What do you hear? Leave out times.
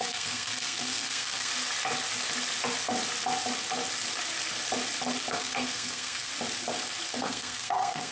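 Shallots, garlic, dried red chillies and curry leaves sizzling in oil in a nonstick wok, stirred with a wooden spatula that scrapes and taps against the pan at irregular intervals.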